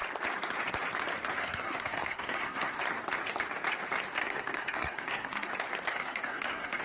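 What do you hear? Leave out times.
Audience applauding steadily.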